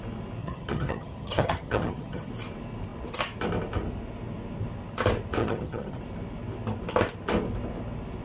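Irregular knocks and clatters of things being handled and set down on a stainless steel kitchen sink, roughly one every second.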